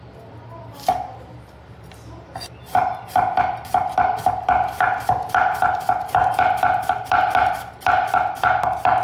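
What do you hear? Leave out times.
Kitchen knife chopping on an end-grain wooden cutting board.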